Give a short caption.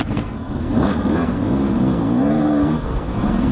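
Dirt bike engine running hard under way, its revs rising and falling with throttle and gear changes, with a few brief drops where the throttle is rolled off.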